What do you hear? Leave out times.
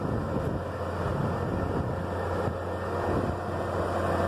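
Diesel engine of a Massey Ferguson MF 9330 self-propelled crop sprayer running steadily under load as the machine drives over loose stones and uneven ground.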